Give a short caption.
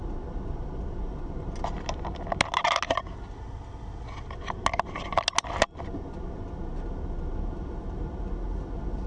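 Car driving along a paved road, heard from inside the cabin: a steady low rumble of engine and tyres.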